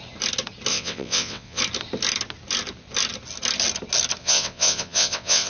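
Ratchet wrench clicking in quick runs of strokes as it drives 10 mm bolts back in to secure a headlight housing.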